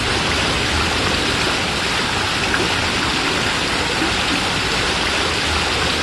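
Fountain water spilling over the rim of its bowl and splashing down into the basin: a steady, even rush of water.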